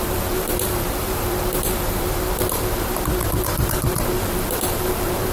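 Computer keyboard keys being pressed in short, irregular runs of clicks as a password is typed, over a faint steady hum.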